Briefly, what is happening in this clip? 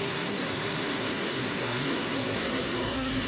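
Supercharged engine of a mini modified pulling tractor running loud at full throttle as it drags the pulling sled down the track.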